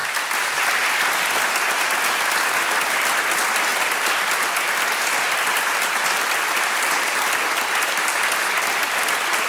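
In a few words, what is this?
applause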